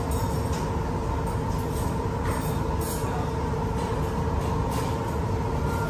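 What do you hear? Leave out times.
Steady, loud machine-like rumble and hum with a constant tone, with a few short high-pitched scrapes of metal cutlery on plates.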